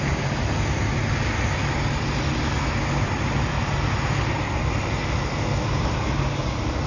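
Steady outdoor background noise: a low rumble under a soft hiss, with no distinct calls or knocks.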